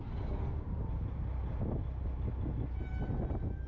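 Wind buffeting the microphone in a loud, gusty low rumble. About three seconds in, a steady tone of several pitches, horn-like, joins it.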